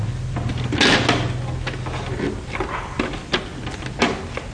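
Plastic casing of an Epson L200 printer being pried off by hand: a sharp snap about a second in as a latch lets go, followed closely by a second click, then a few fainter clicks.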